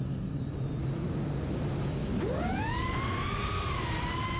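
FPV quadcopter's four brushless motors (T-Motor Velox 2306.5, 1950kv) spinning 5.5-inch props. A low hum about halfway through rises sharply into a high whine as the throttle is punched, then holds high, with a loud rushing rumble under it.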